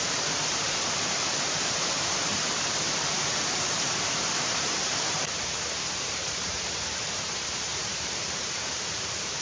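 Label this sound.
rain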